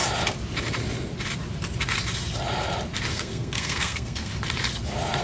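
Old paper candy and gum wrappers and comic inserts rustling and crinkling as they are handled and sorted, with small irregular rustles and light clicks throughout.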